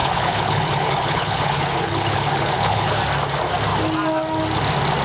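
Diesel railcar engine running at low revs with a steady low drone, heard from inside the train as it creeps along the track. A brief higher tone sounds about four seconds in.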